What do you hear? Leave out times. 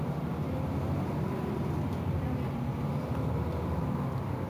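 Iveco Crealis bus running with a steady low rumble and hum.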